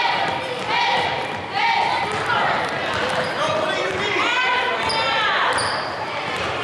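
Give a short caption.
Basketball game play on a hardwood gym floor: a basketball bouncing in repeated knocks, sneakers squeaking in short high glides, and players' voices, all echoing in the hall.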